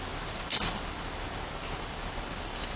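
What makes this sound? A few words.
bells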